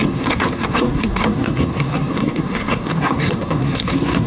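Close-miked mouth sounds of a person chewing a mouthful of food with lips closed: faint, irregular wet clicks, several a second.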